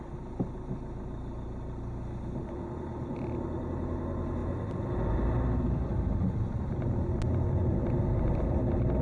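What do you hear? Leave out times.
Car driving noise heard from inside the cabin.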